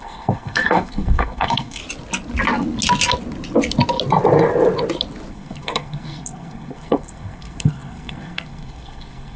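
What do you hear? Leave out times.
Small hand-held opener prying at the metal lid of a large glass jar of pickled cucumbers in brine: a string of sharp clicks and knocks of metal on metal and glass.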